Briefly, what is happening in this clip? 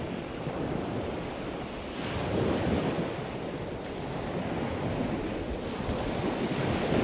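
Ocean surf.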